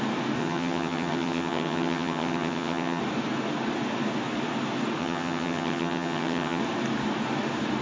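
Steady low hum with a hiss, a room's mechanical background noise. It holds level throughout with no distinct knocks or clicks.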